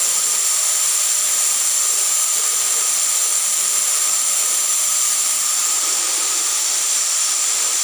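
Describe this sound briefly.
Drum-style canister vacuum cleaner running steadily: a constant rush of suction with a high motor whine.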